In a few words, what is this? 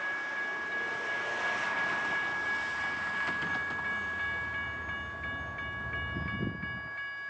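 freight train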